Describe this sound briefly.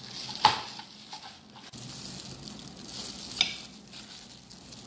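Knife cutting apple and grapes on a plastic cutting board, with a handful of sharp taps as the blade meets the board, over a steady hiss.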